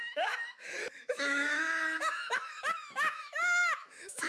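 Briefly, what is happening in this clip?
Hearty human laughter in quick repeated bursts.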